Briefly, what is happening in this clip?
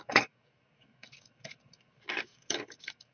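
Irregular light clicks and clatters of small hard objects being handled and set down on a desk.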